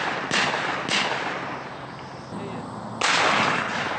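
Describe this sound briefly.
Shotgun shots from a dove hunt.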